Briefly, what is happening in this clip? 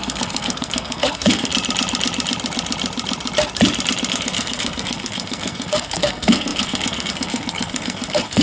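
Model air-cooled side-shaft vertical gas engine running.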